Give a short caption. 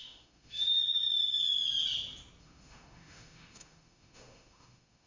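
Tepus lurik babbler calling.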